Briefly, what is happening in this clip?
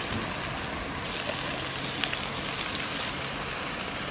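Food sizzling over an open fire.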